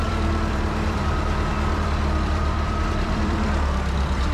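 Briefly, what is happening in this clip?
UTB Universal 650 tractor's four-cylinder diesel engine running steadily under load as it pulls a disc harrow through dry soil, heard from inside the cab. Its pitch wavers slightly up and down.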